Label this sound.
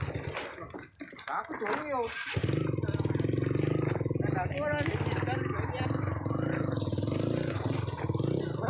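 motorcycle engine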